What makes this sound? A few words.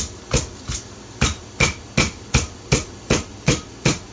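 mortar and pestle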